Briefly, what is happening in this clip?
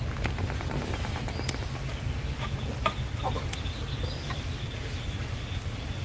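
A hand squishing and stirring beaten egg batter in a plastic bowl, with soft wet clicks. Behind it is outdoor ambience.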